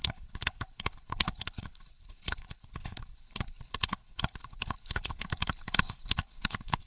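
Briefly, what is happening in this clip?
Mountain bike riding fast over a bumpy dirt singletrack: a continuous, irregular clatter of knocks and rattles from the bike over roots and rocks, over a strong low rumble from tyres on dirt.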